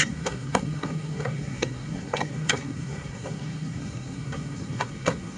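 A young myna pecking at crickets in a plastic cup: a string of sharp, irregular beak taps and clicks, with a quick cluster of them at the start. A low steady hum runs underneath.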